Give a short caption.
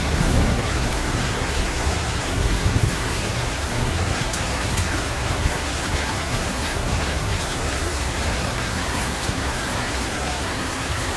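Steady rain.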